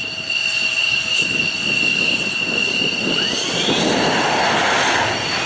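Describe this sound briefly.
Jet engines idling: a steady high whine over a rough rumbling hiss.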